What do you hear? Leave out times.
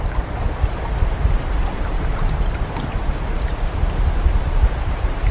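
Shallow river running over a gravel bed: a steady rushing of flowing water.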